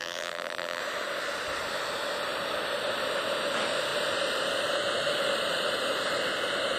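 Homemade end-burning rocket motor firing in place on the ground, a steady hiss of exhaust that slowly grows louder.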